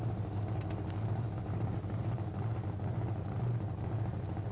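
Four-wheel-drive van's engine running steadily at low revs as the van creeps forward and rolls a front wheel onto a plastic case, a steady low hum.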